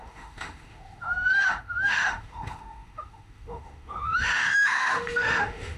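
Chickens calling: two short calls about one and a half seconds in, then a rooster's long crow about four seconds in.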